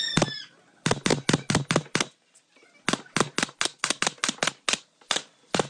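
Pneumatic F30 brad nailer firing brads into wooden slats: about twenty sharp shots in quick runs of four or five a second, broken by short pauses.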